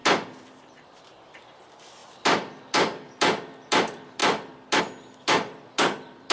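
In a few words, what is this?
hammer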